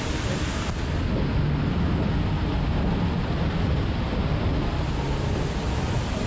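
Steady rushing noise with a heavy low rumble, from water falling down a stone wall fountain mixed with wind buffeting the microphone. The hiss dulls a little about a second in.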